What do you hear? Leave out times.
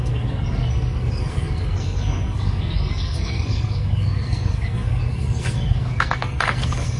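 Outdoor ambience: birds chirping now and then over a steady low hum.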